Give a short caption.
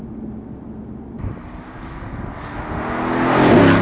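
Mercedes-AMG GT's twin-turbo V8 engine.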